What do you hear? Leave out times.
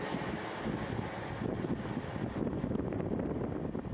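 Diesel multiple unit train passing close along a station platform.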